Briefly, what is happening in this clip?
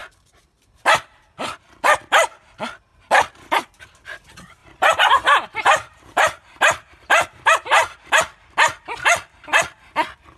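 Samoyed dogs barking in quick runs of short, sharp barks with brief lulls between.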